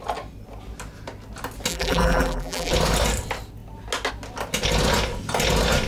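Recoil pull-start of a small Honda petrol engine, the cord yanked about three times with a rattling, cranking whir each time, and the engine does not fire because its ignition switch is still off.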